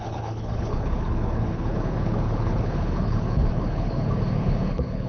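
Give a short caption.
An engine running steadily.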